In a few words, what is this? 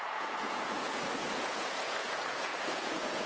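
splashing water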